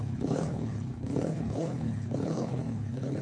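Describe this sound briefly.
Modified Yamaha Aerox scooter's single-cylinder engine running on its stand for a warm-up, the throttle repeatedly opened and eased off.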